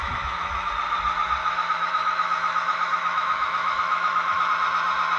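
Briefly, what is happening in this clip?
Model railroad locomotive running along the layout's track.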